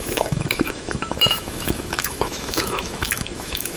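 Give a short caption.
Close-miked chewing and mouth sounds of a man eating soft, stew-like food by the spoonful, with small clicks of a metal spoon against a glass bowl.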